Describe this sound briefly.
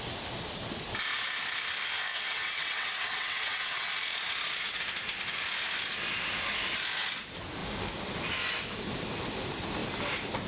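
Geared steam train in motion, heard from an open passenger car: a steady mechanical rattle of wheels and running gear.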